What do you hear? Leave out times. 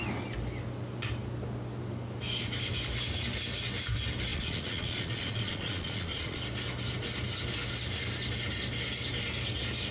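Wicked Edge sharpener paddles faced with 800-grit lapping film stroked along a steel knife edge: a quick, rhythmic rasping scrape.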